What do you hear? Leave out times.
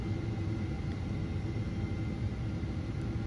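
Cabin noise of a Boeing 777-200ER on final approach: its GE90-92B turbofan and the rushing airflow over the wing make a steady deep rumble with a few constant whining tones above it.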